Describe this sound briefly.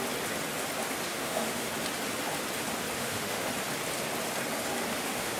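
Heavy rain falling steadily, an even hiss of water with a few brief louder spots.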